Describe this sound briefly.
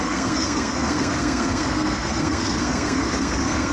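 Vande Bharat Express electric multiple-unit train running past at speed.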